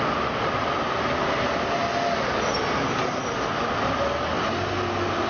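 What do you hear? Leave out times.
Giant LeTourneau diesel-electric wheel loader running as it creeps forward, a steady drone with a high whine over it.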